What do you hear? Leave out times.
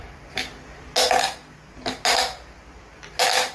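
Small plastic buttons dropped one at a time into an empty plastic bottle, each landing with a sharp click or clatter. Four drops stand out louder among lighter clicks, at uneven gaps.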